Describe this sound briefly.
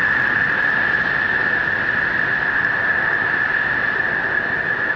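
Distant roar of the H-IIA rocket climbing under its LE-7A main engine and solid rocket boosters, a steady rushing noise with a constant high hiss, slowly fading.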